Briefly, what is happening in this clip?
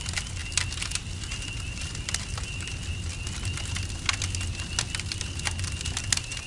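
Campfire crackling with frequent sharp pops, over a steady high trill of crickets.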